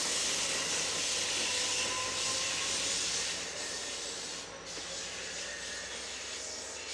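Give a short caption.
CSX diesel locomotives running light, without cars, rolling away: their wheel and rail noise is mostly a high-pitched hiss that fades steadily as they recede into the distance.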